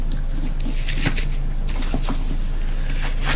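Hands handling a hardback book with a dust jacket, turning it over: a few faint taps and rustles over a steady low hum and hiss.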